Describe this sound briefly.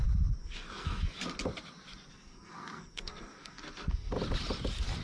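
Sounds aboard a fishing kayak on a river, picked up by a hat-mounted camera: water against the hull, with scattered clicks and several louder knocks and bumps from gear and rod handling. It opens with a brief silence.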